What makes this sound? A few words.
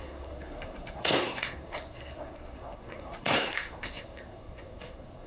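airsoft pistol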